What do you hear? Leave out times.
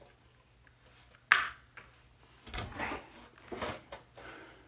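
Plastic smoke alarm being twisted and worked against its ceiling mounting base: irregular clicks, creaks and scrapes.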